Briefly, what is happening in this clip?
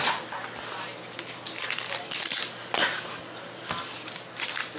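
Trading cards and their plastic sleeves and wrappers being handled.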